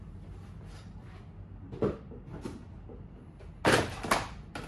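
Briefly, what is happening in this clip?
A cardboard product box and wooden hedgehog houses being handled and set down on a table: irregular knocks, scrapes and thumps.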